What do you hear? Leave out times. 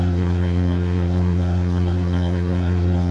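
Robinson R22 helicopter at full power in a maximum-performance takeoff and climb: its engine and rotor make a steady low drone that holds throughout.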